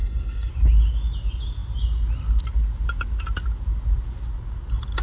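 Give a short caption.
A low rumble throughout, with several sharp knocks and clicks and faint bird chirps.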